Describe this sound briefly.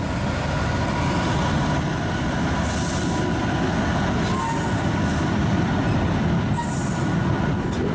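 British Rail Class 66 diesel-electric freight locomotive, with its EMD two-stroke V12, passing slowly.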